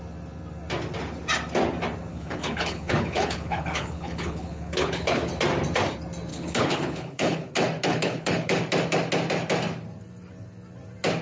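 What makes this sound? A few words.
hammer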